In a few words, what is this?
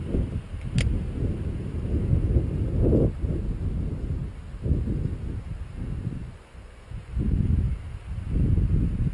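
wind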